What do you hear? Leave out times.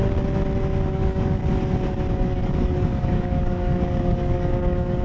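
2022 Yamaha XSR900's 890 cc three-cylinder engine through a Kelpi Shorty aftermarket exhaust, running at a steady pitch while riding, with wind on the helmet microphone.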